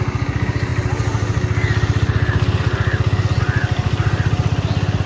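A small engine idling steadily with a rapid, even putter.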